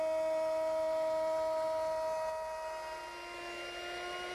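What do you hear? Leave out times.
Electric router starting up and running at a steady high whine as it cuts a rabbet along the edge of a pine panel.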